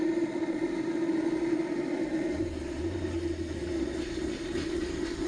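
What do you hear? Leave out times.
Homemade kerosene-fired steam motorcycle running as it pulls away.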